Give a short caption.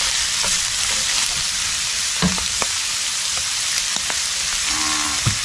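Food frying in a pan.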